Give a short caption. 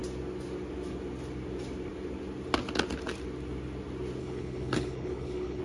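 A steady mechanical hum made of several even tones, broken by a few sharp clicks.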